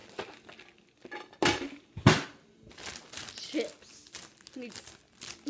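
Two sharp thumps about one and a half seconds in, then a foil-plastic potato-chip bag crinkling as it is handled.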